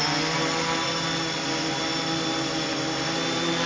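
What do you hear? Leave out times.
A DJI F550 hexacopter's six E305 960kv brushless motors and propellers hovering: a steady buzzing whine of several tones, wavering slightly as the flight controller holds the craft hands-off.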